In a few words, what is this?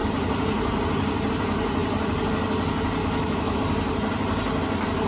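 crimping machine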